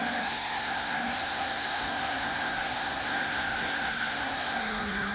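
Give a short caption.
FPV quadcopter's brushless motors whining loudly and steadily, the pitch sliding down and back up with throttle changes.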